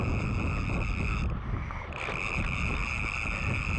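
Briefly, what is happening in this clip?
Wind buffeting the microphone with a heavy low rumble.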